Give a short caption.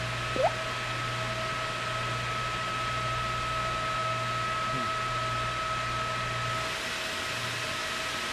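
Steady loud drone of a ferry's engine room.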